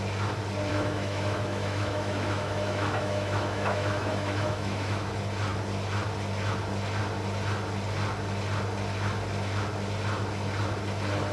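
Bauknecht-built Arçelik 5900E front-loading washing machine turning its drum with a single wet bath towel inside, as it tries to balance the load before spinning. Its motor gives a steady low hum, and the tumbling towel makes a rhythmic swish a few times a second. There is one short click about three and a half seconds in.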